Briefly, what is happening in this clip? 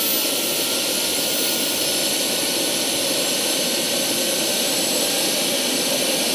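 Vario XLC model helicopter's turbine engine running with the rotor turning on the ground: a steady jet-like rush with thin whines that rise slowly in pitch as it spools up.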